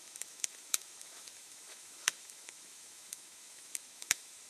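Small wood campfire crackling: irregular sharp pops and snaps, the loudest about two and four seconds in, over a faint steady hiss.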